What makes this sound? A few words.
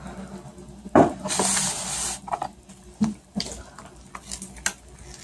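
eating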